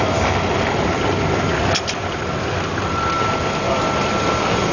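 Steady roar inside an airliner's cabin as it rolls along the runway after landing: engines and wheels running together. A sharp click about two seconds in, and a thin steady whine from about three seconds in.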